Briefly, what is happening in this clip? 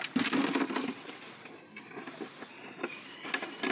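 Handling noise of a homemade shrimp trap, a plastic jug with a wire-mesh end, being lifted into a canoe and knocked and scraped against its hull: scattered clicks and rattles.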